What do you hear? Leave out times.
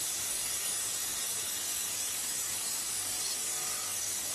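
Table saw running free with a steady hum.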